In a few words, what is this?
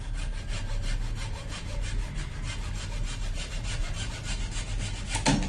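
hand saw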